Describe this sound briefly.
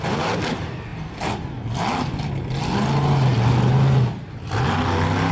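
Monster truck engine revving up and falling back over and over as it is driven hard around a dirt track, with a few brief drops where the throttle comes off.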